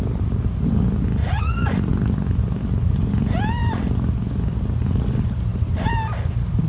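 Mother cat purring steadily while her newborn kittens nurse, with three short, high mews from the kittens about two seconds apart.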